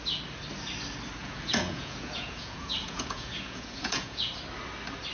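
Sharp plastic clicks from a windshield wiper blade's release clip as it is worked off the wiper arm, two loud ones about two seconds apart and a few softer ones; the clip is new and tight. Birds chirp in the background.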